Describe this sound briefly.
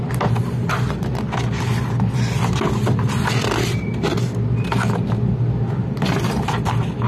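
Paperback book being handled: pages rustling and turning, with paper scraping and scattered sharp taps and clicks.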